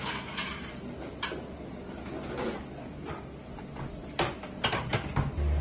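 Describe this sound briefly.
Stainless-steel hotpot pans and utensils clinking and knocking lightly on a steel kitchen counter as ingredients are set into them.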